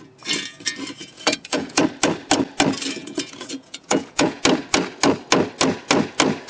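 Ball peen hammer tapping a dent out of an electric motor's metal end cover: a quick, even run of metallic strikes, about four a second, with a short pause near the middle.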